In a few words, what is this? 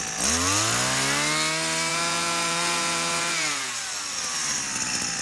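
brush cutter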